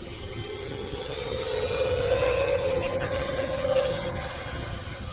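Freewing L-39 Albatros 80 mm electric ducted-fan jets whining on the takeoff run, the whine rising in pitch and growing louder to a peak about two and a half to three and a half seconds in, then fading as the jets lift off and climb away.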